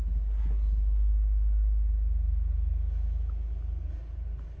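A loud low rumble that comes in suddenly, swells and slowly fades, with a few faint light clicks of a phone and its case being handled on a rubber mat.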